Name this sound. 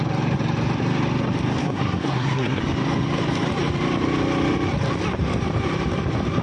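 engine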